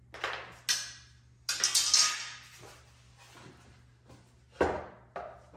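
Tools being handled on a plywood sheet: a metal drywall T-square clattering down, with a rattling clatter about one and a half seconds in, and a plywood router jig set down with a thump about four and a half seconds in, among smaller knocks.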